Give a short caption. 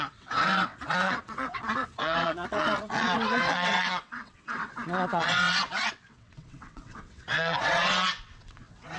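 A flock of white domestic ducks quacking loudly and nonstop, many calls overlapping.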